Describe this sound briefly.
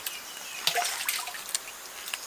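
Water dripping and trickling as a bowl and a woven bamboo basket are handled, with light scattered taps and knocks.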